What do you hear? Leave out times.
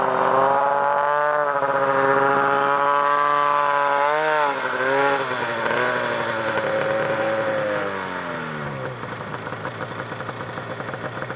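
Snowmobile engines running close by.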